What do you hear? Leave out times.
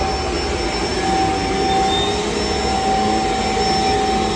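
Upright vacuum cleaner running steadily on carpet, with a constant high motor whine over the hiss of the suction and brushroll. A few brief knocks come through.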